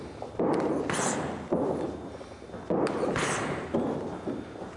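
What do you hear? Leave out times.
Boxing gloves smacking into focus mitts as a southpaw drills his straight left hand to the pads.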